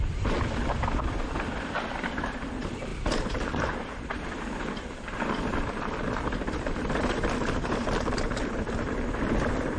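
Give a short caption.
Mountain bike riding down a rough dirt trail: steady wind rush over the microphone with rumble and rattle from the tyres and bike on the ground.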